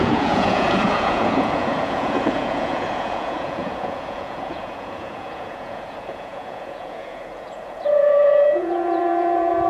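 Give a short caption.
ScotRail class 158 diesel multiple unit passing at speed.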